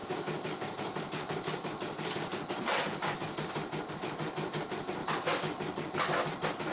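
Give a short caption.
CNY E900 computerized embroidery machine stitching a design, a rapid, steady needle rhythm. A few sharp clicks stand out.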